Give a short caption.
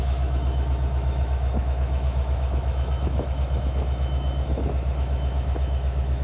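Union Pacific SD70ACe diesel-electric locomotive, running as a mid-train distributed power unit, passing close by with its EMD 16-cylinder two-stroke engine running: a steady low drone over wheel and rail noise.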